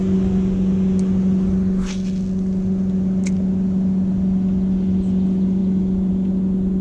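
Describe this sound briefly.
A small boat's motor running steadily as the boat moves through the water.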